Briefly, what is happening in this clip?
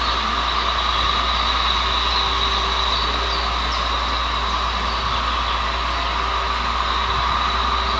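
Diesel freight locomotive's engine running steadily under power as it slowly hauls a train: a constant low drone with a steady whine over it.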